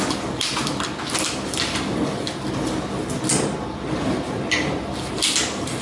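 Small plastic packaging being handled and torn open: irregular crinkling with many small clicks and ticks.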